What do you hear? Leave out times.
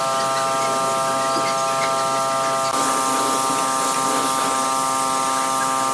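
Steady electric buzz of a small motor running, made of several even tones held at one pitch.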